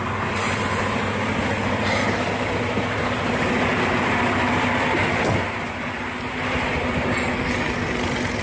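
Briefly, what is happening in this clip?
Semi-truck diesel engine running, heard from inside the cab while the rig is reversed into a parking spot.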